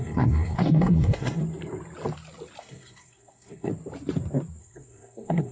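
A small outboard motor on an aluminium boat gives a loud low rumble that stops about one and a half seconds in. Water then splashes and drips in short scattered bursts as a wet fishing line is pulled up by hand over the side.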